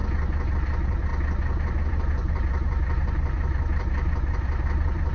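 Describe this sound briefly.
Cold start of a 1982 Mercedes-Benz 300 SD's turbocharged five-cylinder diesel: a faint hum.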